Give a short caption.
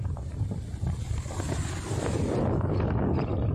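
Wind buffeting the microphone of a moving motorbike, a heavy, rough rumble.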